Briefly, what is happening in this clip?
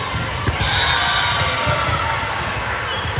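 Volleyball gym sounds: volleyballs thudding on hands and the hardwood floor now and then over background chatter of spectators and players, echoing in a large hall.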